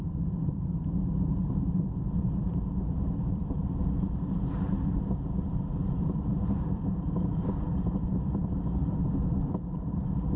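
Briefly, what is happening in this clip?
Car engine and road noise heard from inside the cabin: a steady, deep drone while the car cruises slowly along a narrow road.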